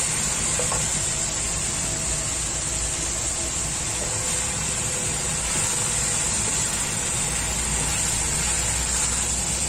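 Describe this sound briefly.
Yellow egg noodles and vegetables sizzling steadily as they are stir-fried in a hot oiled wok.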